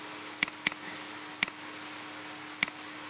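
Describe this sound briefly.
Computer mouse clicking.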